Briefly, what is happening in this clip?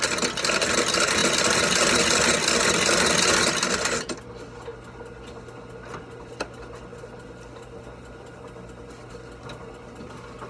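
Lockstitch sole-stitching machine running, sewing a blind stitch through the channel cut in a leather shoe sole.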